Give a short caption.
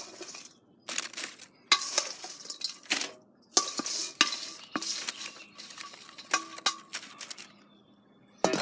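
Metal tongs scraping and clinking against a stainless steel bowl while fried potato fries are lifted out into a paper-lined basket. This comes as a long series of irregular scrapes and clinks, with a faint metallic ring.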